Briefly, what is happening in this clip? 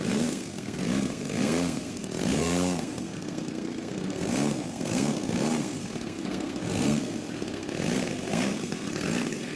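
RCGF 55 two-stroke gasoline engine of a giant-scale RC aerobatic plane, revving up and down over and over as the throttle is worked while the plane taxis on grass.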